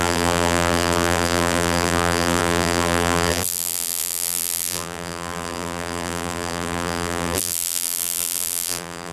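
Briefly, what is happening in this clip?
Arc welding on steel.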